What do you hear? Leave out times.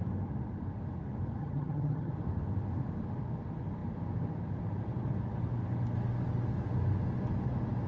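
Car driving: a steady engine hum with tyre and road noise.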